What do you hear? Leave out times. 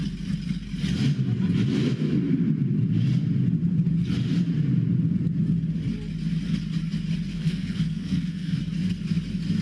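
Boat engines running steadily inside a concrete canal tunnel.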